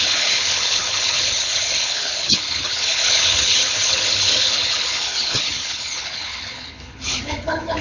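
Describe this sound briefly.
Corded electric drill spinning a steel cable inside a motorcycle exhaust header pipe to scour out carbon.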